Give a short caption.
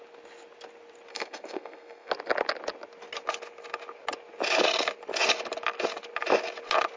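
Pieces of baseball-glove leather being handled and worked at a table.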